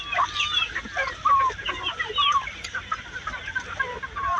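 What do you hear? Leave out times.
A flock of free-range chickens clucking and calling, many short calls overlapping continuously.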